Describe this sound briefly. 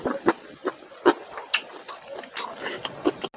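Close-miked eating: a man biting and chewing curried prawns with rice, a quick run of sharp crunches and wet mouth clicks.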